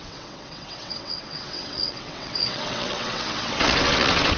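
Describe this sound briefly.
City street traffic heard from a car: engines and tyre noise of buses and cars.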